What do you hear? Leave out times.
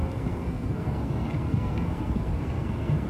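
Garbage truck's diesel engine running steadily as it works the street.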